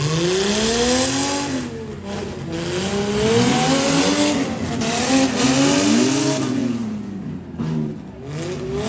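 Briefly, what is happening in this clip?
Demolition derby SUV and truck engines revving hard and dropping back again and again as the vehicles push and ram each other, over a steady hiss of exhaust and spinning tyres.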